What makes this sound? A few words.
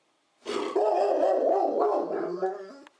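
dog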